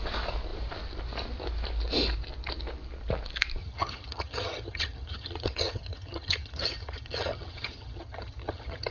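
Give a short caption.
Close-miked biting and chewing of fried pork ribs: a steady stream of short, irregular clicks and crunches from the mouth and food.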